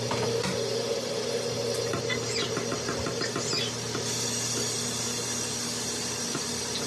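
Water running from a kitchen faucet's spray hose onto hair and into a stainless steel sink while hands scrub shampoo lather through it. A sharp knock comes about half a second in, and a run of small clicks and taps follows a couple of seconds later.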